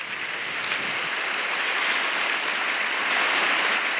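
Rushing mountain creek: a steady wash of fast water over rocks, fading in over the first second and then holding.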